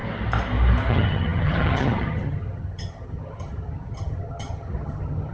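A hand rubbing oil over rolled-out paratha dough on a wooden board, with a soft rubbing noise, then a quick series of light clicks in the second half. A steady low hum runs underneath.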